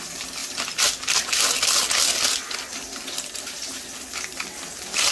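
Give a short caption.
Aluminium hairdressing foil crinkling as it is handled and brushed with lightener under a section of hair. The crinkling comes in three bouts.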